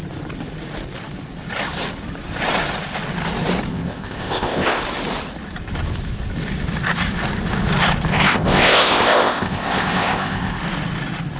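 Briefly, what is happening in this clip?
Wind buffeting the microphone of a downhill skier's camera, with surges of hissing scrape as the skis carve turns on the snow.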